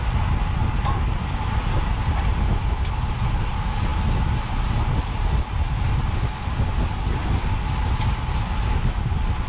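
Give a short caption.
Wind rushing over the microphone of a camera on a road bike ridden fast, a loud steady rumble, with a thin steady whine running under it.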